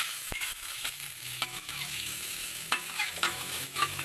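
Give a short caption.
Sambal sauce sizzling and bubbling in a metal wok.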